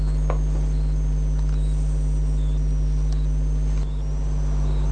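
Steady low electrical hum with a ladder of overtones, with faint, short, high-pitched chirping tones scattered over it; the hum drops briefly about four seconds in.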